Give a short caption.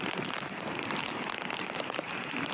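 Heavy rain, with drops hitting close to the microphone in a dense, fast ticking over a steady hiss of rain.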